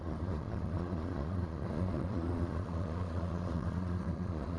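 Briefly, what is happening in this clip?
Empty open-top coal cars of a freight train rolling past. Their steel wheels on the rails make a steady rumble and clatter with a constant fine clicking.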